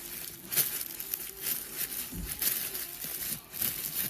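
Clear plastic wrapping crinkling in irregular crackles as gloved hands handle it.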